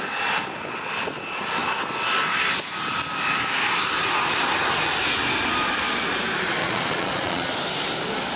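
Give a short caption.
Boeing 757 jet airliner on landing approach.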